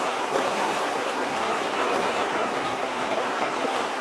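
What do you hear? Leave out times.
Steady rush of river water running through riffles past a drift boat.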